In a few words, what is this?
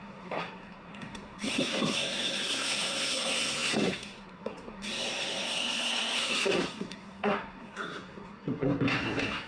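electric screwdriver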